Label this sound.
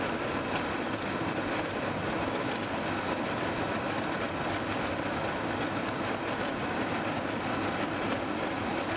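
quarry machinery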